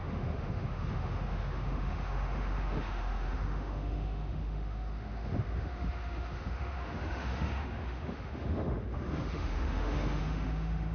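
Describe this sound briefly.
Heavy diesel vehicle engine running steadily.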